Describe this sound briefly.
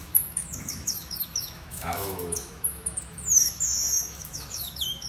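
Small pet monkeys calling.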